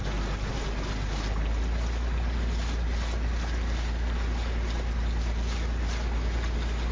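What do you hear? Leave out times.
A boat's engine running steadily underway, with wind rumbling on the microphone.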